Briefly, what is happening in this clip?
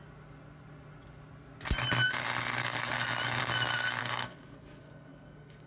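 Harbor Freight wire-feed (MIG) welder.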